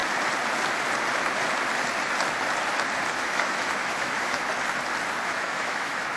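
Audience applause, a steady even clapping from a large room of diners, easing off slightly near the end.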